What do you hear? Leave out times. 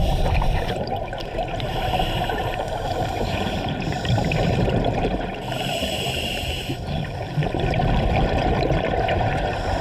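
Scuba divers breathing through their regulators underwater.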